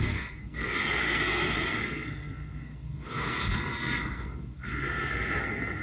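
A person making mock snoring sounds for a sleeping toy character: slow, noisy breaths in and out, about four in all, each lasting one to two seconds.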